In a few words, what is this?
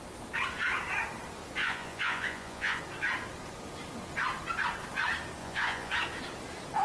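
puppy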